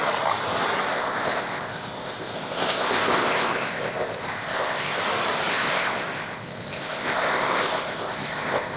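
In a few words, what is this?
waves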